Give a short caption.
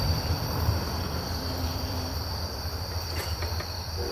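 Insects chirring steadily with a high, even tone, over a low rumble that slowly fades.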